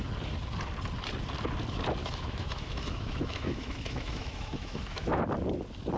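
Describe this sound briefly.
Wind buffeting the microphone over tyre rumble and clattering rattles from a Yeti SB5 mountain bike riding a dirt trail.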